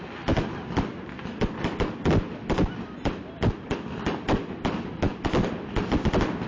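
Fireworks exploding at close range: a rapid, irregular string of sharp bangs, several a second, with a quick cluster of bangs about two-thirds of the way through.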